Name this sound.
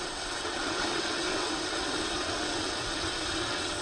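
freight train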